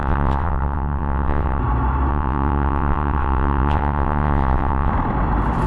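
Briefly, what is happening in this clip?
410 sprint car engines running, heard in a series of cut-together shots.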